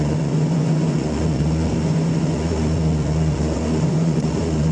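Inside the cockpit of a de Havilland Canada Dash 8-200 on approach: the twin turboprops give a steady low propeller drone with a hum that swells and fades slowly, over even rushing noise.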